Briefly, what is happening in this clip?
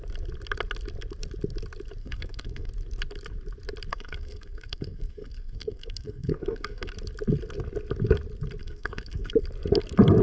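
Underwater sound picked up by a submerged camera on a reef.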